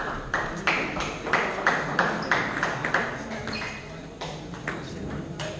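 Table tennis rally: the ball clicks off bats and table about three times a second for roughly three seconds, then a few scattered clicks follow once the rally ends.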